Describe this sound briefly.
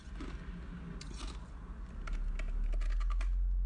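Packed crushed ice being bitten and chewed close to the microphone: dense, crisp crunches and cracks throughout, over a deep low rumble.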